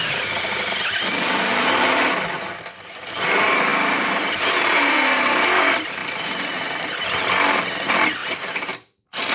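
Makita right-angle drill with a step bit cutting through a sheet of steel, the motor whining and the bit grinding as it bites and the whine drops in pitch under load. It eases off briefly about two and a half seconds in, runs on as the step bit pushes through, and stops near the end with one short last burst.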